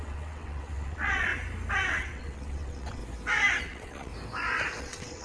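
A crow cawing in woodland: five short, harsh caws about a second apart.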